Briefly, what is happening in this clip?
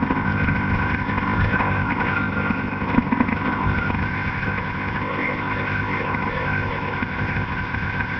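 Mini swamp buggy's engine running steadily under way through shallow marsh water, with the large tyre churning and splashing the water alongside.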